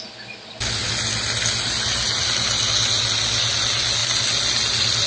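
Pork rib steaks sizzling in hot grease on a flat-top griddle as they stand on end to sear their edges: a steady hiss that starts suddenly about a second in.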